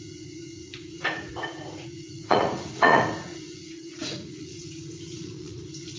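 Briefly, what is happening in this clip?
Tap water running into a stainless-steel sink while dishes are hand-washed, with pots, plates and utensils clattering as they are rinsed and set down.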